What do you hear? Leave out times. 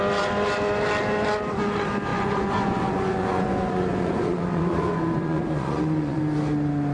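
Yamaha XJ6 motorcycle's inline-four engine running under way.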